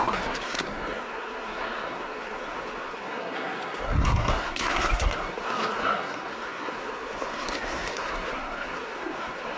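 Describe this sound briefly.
Steady wash of a shallow creek and wind on the microphone, with scattered clicks, rustles and a few low bumps as a hand rummages through wet fallen leaves and stones at the water's edge.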